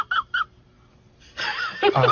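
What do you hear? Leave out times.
A woman's high-pitched, wheezing laughter: short squeaky bursts, a gasp.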